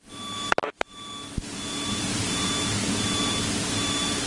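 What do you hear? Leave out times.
Piper PA-32's engine and cabin noise heard through the intercom as a steady hiss with a low hum, cutting out abruptly several times. A faint beep pulses evenly behind it.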